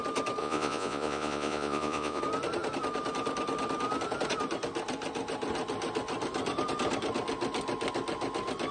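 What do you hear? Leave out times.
Brother PE800 embroidery machine stitching, a rapid needle rattle with a motor whine that shifts up and down in pitch.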